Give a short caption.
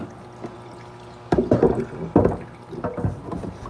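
Water running from a kitchen faucet and splashing over hands and into a plastic container as it is rinsed and filled, with irregular knocks and splashes of the container against the tap and sink. A faint steady hum runs underneath.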